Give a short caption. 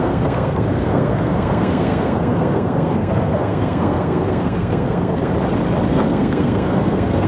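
A vehicle driving along at a steady pace, its engine hum and road noise running evenly.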